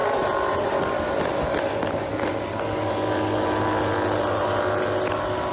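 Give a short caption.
Several MotoGP racing motorcycles passing at low speed, their engines running steadily.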